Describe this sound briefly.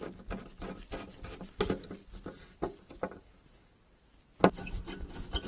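Scattered sharp clicks and knocks with some light rubbing as the wooden handle, side plates and screws of a hand saw are fitted together.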